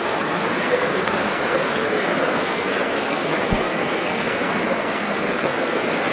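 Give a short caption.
Floodwater rushing through a street as a fast, turbulent torrent: a steady, unbroken roar of moving water.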